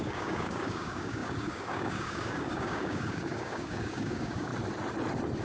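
Small sea waves breaking and washing up a sandy beach: a continuous rushing of surf that swells with each incoming wave.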